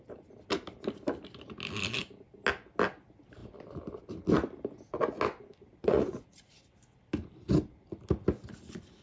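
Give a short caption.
Hard plastic parts of a GoPro suction cup mount being handled and fitted together: irregular clicks, knocks and scrapes of plastic on plastic and on the tabletop.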